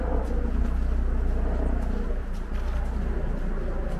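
A steady low rumble of outdoor background noise, with faint footsteps on a dirt path.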